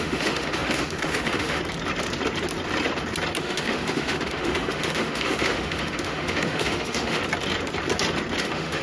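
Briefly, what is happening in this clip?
Mahjong tiles clicking and clacking on an automatic mahjong table's felt top as players draw and discard, a steady run of small clicks.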